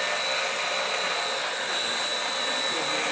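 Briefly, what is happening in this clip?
Stand mixer motor running steadily to drive a pasta roller attachment as a sheet of pasta dough is fed through, an even hum with a few fixed whining tones.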